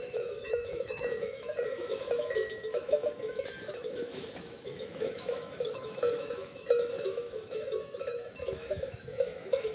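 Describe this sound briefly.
Many bells worn by a grazing flock of sheep and goats, clanking and tinkling irregularly and without a break as the animals move and feed.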